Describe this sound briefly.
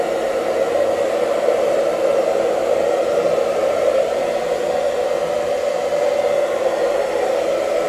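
Handheld hair dryer running steadily, blowing on a damp beard.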